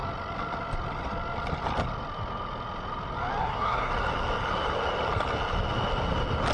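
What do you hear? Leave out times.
A siren wailing.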